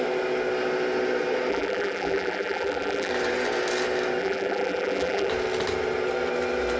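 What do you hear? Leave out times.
Hydraulic drive of a MAGOM HRC radio-controlled model excavator whining steadily as the boom and bucket move.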